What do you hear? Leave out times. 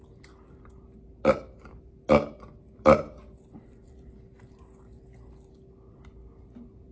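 A man burping loudly several times in clusters, shortly after a swig from a can, with mouth-close chewing between the burps, over a faint steady hum.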